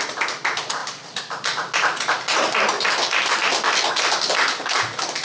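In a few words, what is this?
applause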